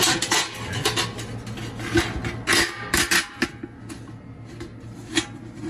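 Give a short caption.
Sheet-metal parts of a homemade gasifier stove clinking, knocking and scraping as a notched piece is worked into place by hand: irregular metallic clicks.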